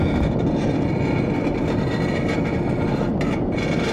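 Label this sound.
rumble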